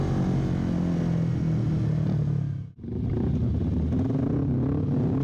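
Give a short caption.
Small sport motorcycle engine heard from a bike-mounted camera, revving up and down.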